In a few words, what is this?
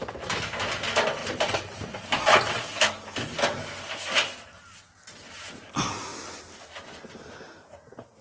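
dryer parts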